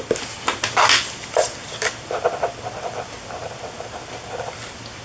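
Paper handling with a few light taps and rustles, then a pen writing in short strokes on a paper sticky note.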